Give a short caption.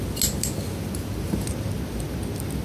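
Sharp clicks and snaps of a small plastic slime bottle being handled and its clear plastic cap worked open.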